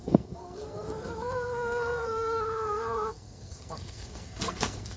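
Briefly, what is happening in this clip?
Domestic hens calling.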